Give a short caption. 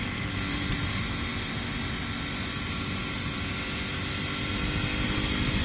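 A road vehicle driving, with steady engine and road noise; the engine's pitch rises and falls gently as the speed changes.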